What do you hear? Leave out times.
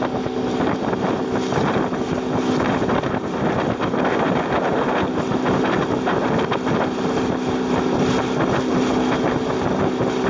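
Small fishing boat's motor running at a steady speed, with water splashing along the hull and wind buffeting the microphone.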